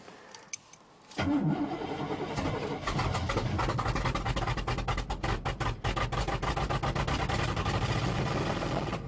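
A 1977 GMC truck's cold 400 small-block V8 being cranked on the starter, firing unevenly for several seconds without catching, then stopping near the end. It is a cold start on a carburettor that does not like the cold.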